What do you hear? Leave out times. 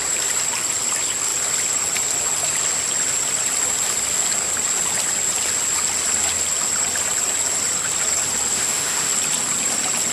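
Shallow river flowing steadily, an even rush and trickle of water. A faint, steady high-pitched tone sits above it.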